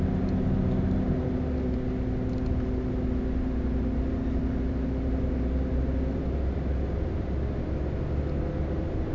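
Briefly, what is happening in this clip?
Diesel bus engine running steadily under way, a low rumble with a humming note that shifts to a new pitch a few times as the engine speed changes.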